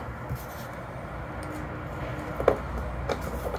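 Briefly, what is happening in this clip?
Small metal hex key clicking and tapping against a plastic scooter display housing as a bracket screw is worked loose: a handful of sharp light clicks.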